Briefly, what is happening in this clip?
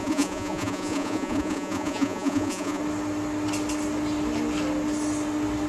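Electric motor of a truck tyre changer running with a steady hum as it turns a clamped truck wheel, with a few faint clicks.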